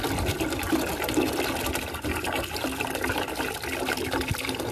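Soft drinks trickling and gurgling in a large glass jar as they are mixed together.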